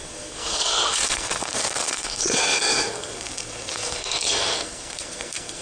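Three soft breaths close to the microphone, about every two seconds, with faint clicks and rustles from a mechanical pencil being handled in the hand.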